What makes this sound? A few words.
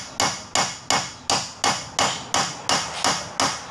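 hammer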